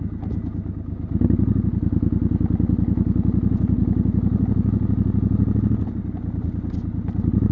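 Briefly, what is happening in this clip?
Triumph Scrambler motorcycle engine and exhaust riding at low speed, recorded raw from the rider's position.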